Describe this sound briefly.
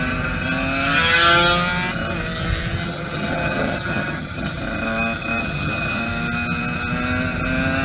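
Yamaha YZ 85 two-stroke dirt bike engine under way, its pitch rising again and again as it pulls up through the gears, with wind rushing over the helmet microphone.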